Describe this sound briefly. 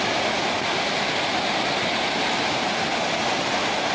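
Ouzoud Falls, a tall multi-tier waterfall with a lower cascade, pouring steadily: an unbroken rush of falling water.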